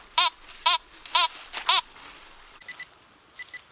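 Fisher F19 metal detector sounding off on a buried metal target: a short warbling tone that rises and falls in pitch, repeated about twice a second, stopping about halfway through. Near the end come two faint pairs of short high beeps.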